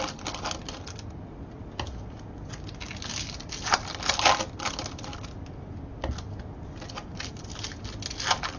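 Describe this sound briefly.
A foil trading-card pack being torn open, its wrapper crinkling, with the cards inside handled.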